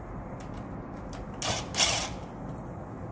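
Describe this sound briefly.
Short metallic clicks and rattles from a drill driver working the screws out of a door lock's metal faceplate.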